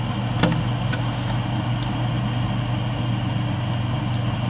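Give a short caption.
A steady low hum.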